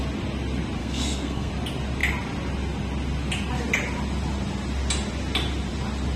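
A steady low hum with about eight short, sharp clicks scattered irregularly through it.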